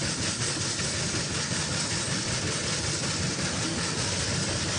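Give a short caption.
Freight train tank cars and covered hopper cars rolling past at close range: a steady, loud noise of steel wheels running on the rails.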